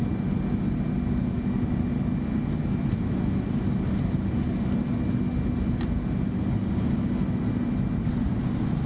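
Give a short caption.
Boeing 737-200's Pratt & Whitney JT8D turbofan engines running at a steady pitch, heard inside the cabin as a dense, even rumble and hum.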